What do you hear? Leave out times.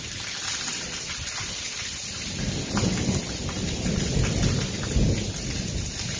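Heavy rain falling in a steady hiss.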